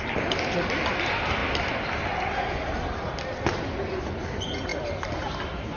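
Irregular sharp clicks of table tennis balls striking tables and paddles in a large hall, one louder click about midway, over background voices.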